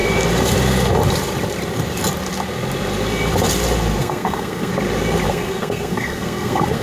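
Fiat Toro 4x4 pickup's engine labouring as it crawls up a steep, rutted dirt track, with scattered knocks from the climb.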